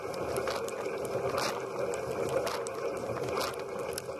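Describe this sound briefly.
Water jets spraying inside a running dishwasher, splashing against the racks and the camera in a dense hiss with many sharp hits.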